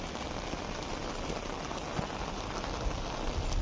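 Steady rain falling on an open umbrella and on the wet pavement.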